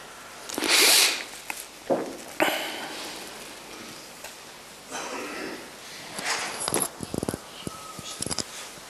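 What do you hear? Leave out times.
Paper envelopes being picked up, handled and opened at a table, with soft rustling and a few light taps.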